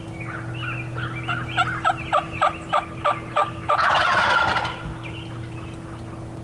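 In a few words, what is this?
turkey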